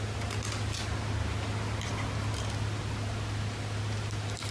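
Small crinkles and clicks of a glitter sticker being handled and peeled for sticking onto a plastic PET bottle. A few light clicks come about half a second in, and a sharper cluster of clicks about four and a half seconds in.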